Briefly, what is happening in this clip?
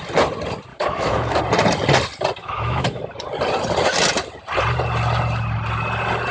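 KAMAZ truck's diesel engine working hard under load as the truck tries to drive out of a slushy hole in river ice, with noisy rushes of churned water and ice from the spinning wheels.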